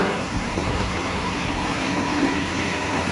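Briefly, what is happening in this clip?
Steady machine hum with a thin high tone under it, broken by about five sharp knocks and clacks of parts and sheets being handled.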